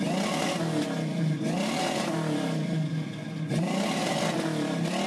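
1968 Pontiac Firebird's V8 being revved in a quick series of throttle blips, a little more than one a second, the exhaust note rising and falling in pitch each time.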